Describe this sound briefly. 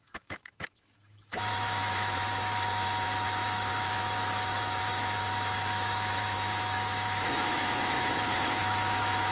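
Hafco AL-336 geared-head metal lathe running.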